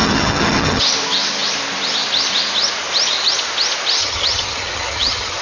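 A second of steady noise cuts off abruptly, then a small bird gives a quick run of short high chirps for about four seconds against quiet outdoor background.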